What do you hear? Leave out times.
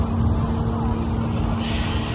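Steady road and wind noise of moving along a road.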